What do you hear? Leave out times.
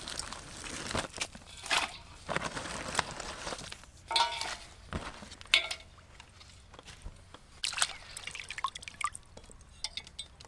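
Hands-on food preparation: water splashing and pouring with clinks.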